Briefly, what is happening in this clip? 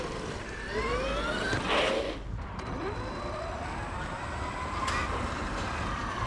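Traxxas XRT RC truck's brushless electric motor and drivetrain whining, rising and falling in pitch several times as the truck speeds up and slows.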